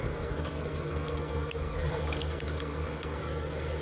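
A motor running steadily with a low, slightly pulsing hum, with a few short light metallic clicks.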